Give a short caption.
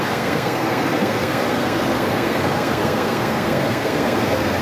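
River water rushing steadily over a low rock shelf in small rapids, an even, unchanging rush of flowing water.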